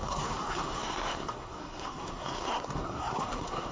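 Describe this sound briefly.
Rustling and scraping of clothing against rough ground, with scattered small crunches and clicks, as a person crawls under a wire fence.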